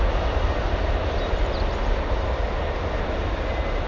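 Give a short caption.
Twin jet engines of a Boeing 767-300 airliner running as it rolls away down the runway, heard from behind: a steady deep rumble with a rushing hiss.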